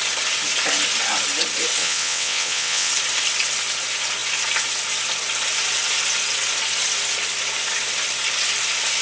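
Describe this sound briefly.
Floured chicken wings deep-frying in oil in a cast iron Dutch oven: a steady, loud sizzle and crackle of oil that the cook says has got too hot.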